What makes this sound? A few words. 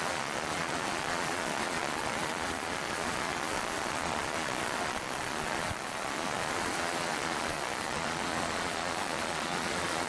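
water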